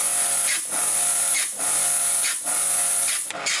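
Karcher electric pressure washer running with its water jet hissing through a Dirt Blaster rotating lance, the motor and pump surging and dipping about once a second, then stopping shortly before the end. The lance is not spinning properly and the machine keeps cutting in and out, a fault laid to the lance rather than the machine.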